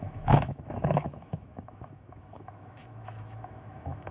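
Handling noise at a workbench: a short rustle and knock about half a second in, another about a second in, then a few faint ticks.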